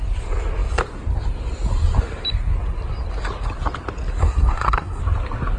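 Handling noise from a phone held against a dog's coat and collar: a low rumble with scattered small clicks and knocks.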